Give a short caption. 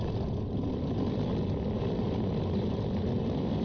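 3D-printed RC tank driving over dirt, heard from on the chassis: its brushed 540 55T motor and plastic tracks make a loud, steady, clattering rumble.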